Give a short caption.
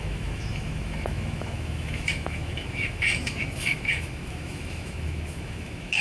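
Light metallic clicks and clinks of hand tools against a brake caliper and its mounting as it is bolted onto the hub, coming in a few short clusters over a low steady hum.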